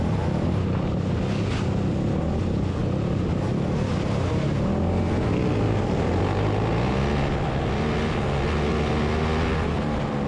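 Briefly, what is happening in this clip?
Open 500 outlaw kart engine racing, its revs rising and falling in repeated sweeps, with a steady rough noise underneath.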